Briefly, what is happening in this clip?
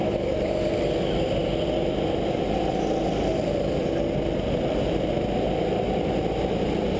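Go-kart engine running hard at racing speed, its pitch rising and falling over and over as the throttle comes on and off through the corners.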